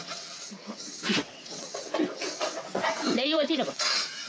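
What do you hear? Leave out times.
Stainless steel bowls and plates clinking and knocking, with scattered sharp clinks, while food is mixed and eaten by hand.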